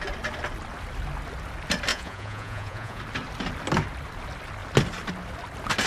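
A few sharp clicks and knocks as a portable gas stove's hard carry case is handled, unlatched and the stove set down on a slatted aluminium camp table. Under them runs the steady rush of a nearby stream.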